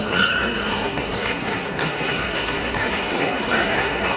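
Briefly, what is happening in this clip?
Dogs barking, several short high-pitched barks over a steady hum of people talking in a large hall.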